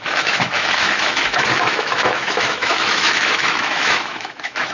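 Thin plastic carrier bag rustling and crinkling as a hand rummages inside it and draws out a plastic-packaged item, a dense crackle that starts a moment in and dies down near the end.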